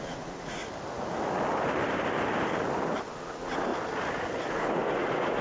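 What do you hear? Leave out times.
Airflow and motor noise picked up by an on-board camera microphone on a radio-controlled plane in flight. It is a loud, rough rush that swells and fades several times.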